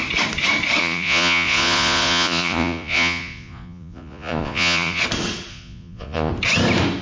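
Power drill with a step bit drilling out the pop rivets that hold a headlight housing. It runs in bursts: one long run of about three seconds, then several shorter ones, with the motor's whine rising and falling in pitch as the bit bites and the trigger is worked.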